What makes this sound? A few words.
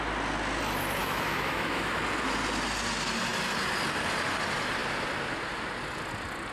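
car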